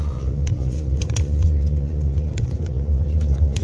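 Train running, heard from inside the passenger carriage as a steady low rumble with a faint hum, and a few light clicks.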